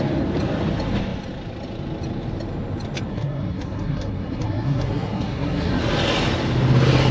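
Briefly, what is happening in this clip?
Road traffic heard while driving through town: a steady bed of engine and tyre noise, with other vehicles swelling past.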